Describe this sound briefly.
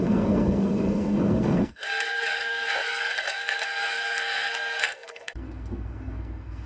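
Several short stretches of tool work cut together.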